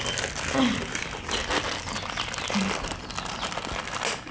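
Light crinkling and small clicks with a steady background hiss, and one sharp click about four seconds in.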